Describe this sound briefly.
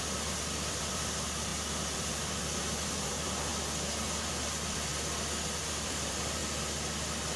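Peppercorn A1 Pacific steam locomotive 60163 Tornado standing at the platform, giving off a steady hiss of steam with no exhaust beats.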